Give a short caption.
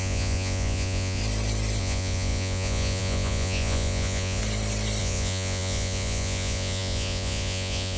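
Power-driven dryer vent cleaning tool running steadily, spinning a flexible line through the dryer vent duct, with a constant machine hum.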